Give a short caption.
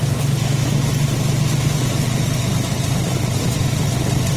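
Motorcycle engine running steadily while riding.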